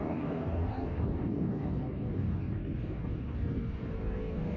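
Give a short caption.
Aprilia Tuono V4 Factory's V4 engine at racing speed, heard from onboard, revving up through the gears in repeated rising sweeps, each dropping back at a shift before climbing again.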